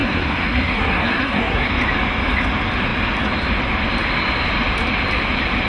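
Distant goods train hauled by DR V100 (BR 112) diesel locomotives running away, heard as a steady low rumble of engines and wheels on the rails.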